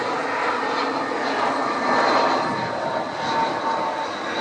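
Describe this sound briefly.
Airbus A320 jet engines on final approach: a steady rushing noise with a high whine that drifts slowly down in pitch as the airliner passes.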